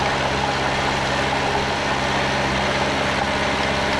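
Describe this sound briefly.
Heavy earthmoving machine's diesel engine running steadily at an even level.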